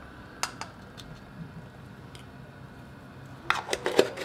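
A spice jar of ground nutmeg being shaken over a mixing bowl: a few isolated clicks, then near the end a quick run of sharp taps and rattles.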